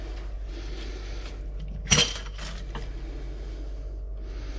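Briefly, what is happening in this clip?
Metal engine parts being handled on a workbench: light clicks and clinks.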